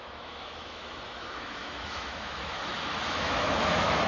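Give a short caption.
Royal Mail Class 325 electric mail train passing through at speed.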